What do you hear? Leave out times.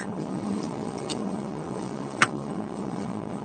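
Steady road and engine hum inside a moving car's cabin.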